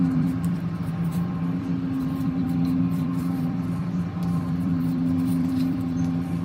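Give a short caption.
Wooden popsicle stick stirring two-part epoxy resin in a plastic cup, with scattered light clicks and taps of stick and plastic cups, over a steady low hum.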